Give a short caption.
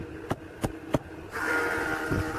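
A homemade rail-steel axe chopping a bamboo stick to a point.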